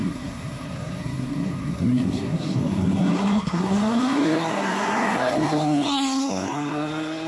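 Drag-race cars launching off the start line. The engines rumble at the line, then climb steeply in pitch as the cars accelerate hard, with a sudden drop near five seconds in as a gear is changed, and another drop near the end.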